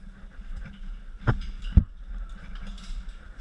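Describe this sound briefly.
Caver crawling through a tight rock passage: clothing and gear rustling and scraping, with several sharp knocks of the equipment against the rock.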